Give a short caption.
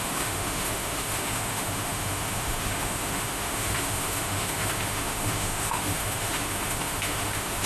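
Batter-coated small fish frying in oil in a frying pan: a steady, low sizzle with scattered crackles and pops.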